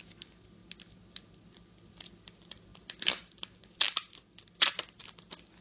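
Paper wrapping and tape being torn and pulled off a rigid plastic trading-card holder by hand: a series of short, sharp crackles and rips, the loudest about two and a half, three and a half and four and a half seconds in.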